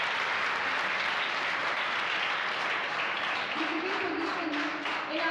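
Audience applauding, a dense steady clapping. A voice starts speaking about four seconds in, over the applause.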